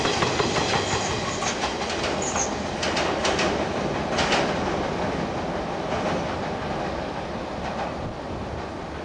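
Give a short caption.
A 489-series electric train passing.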